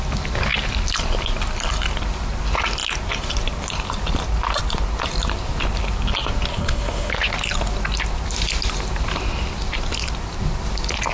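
Close-miked chewing with wet, sticky mouth smacks and clicks, irregular throughout, from eating soft, gelatinous braised beef trotter skin and tendon with rice by hand, over a steady low hum.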